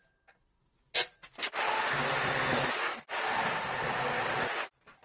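A few light knocks as steel parts are handled, then a power tool working on sheet steel in two steady runs of about a second and a half each, starting and stopping abruptly.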